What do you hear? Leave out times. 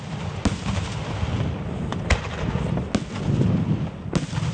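Daytime aerial fireworks bursting.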